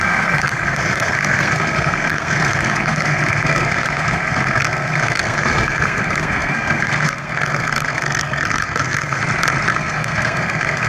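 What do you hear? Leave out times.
Small single-cylinder two-stroke clip-on engine of an ABG (Velo) VAP moped running steadily under way, an even, fast buzz that holds its speed throughout.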